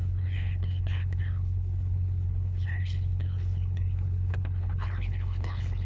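A woman whispering in short bursts over a steady low hum in a car cabin, with a few faint clicks.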